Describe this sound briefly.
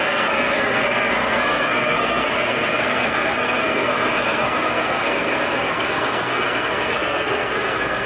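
O-gauge model passenger train running on three-rail track: a steady rumble of metal wheels on rails and motor hum, slowly getting fainter.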